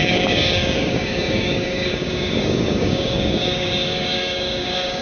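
Laser 200 RC aerobatic plane in flight, its motor and propeller making a steady pitched drone. The drone weakens a little midway and grows again near the end.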